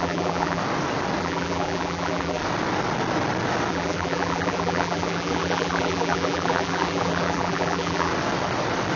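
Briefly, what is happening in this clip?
Steady in-cabin noise of a Pontiac Grand Prix GXP cruising at speed: road and wind noise over the low drone of its V8.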